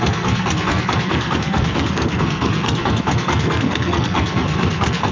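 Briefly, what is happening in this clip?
Small fishing boat's engine running steadily at low speed, with a fast, even low throb.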